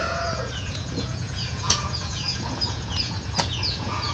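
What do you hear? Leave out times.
Backyard chickens clucking while small birds keep up a run of short, falling chirps.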